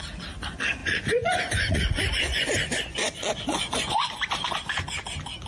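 People laughing hard in quick breathy bursts, with a few short squeals that rise in pitch.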